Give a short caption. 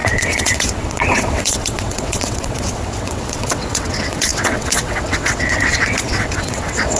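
A small fire of split kindling sticks crackling, with scattered sharp pops.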